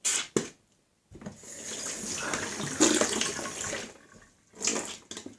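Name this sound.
water tap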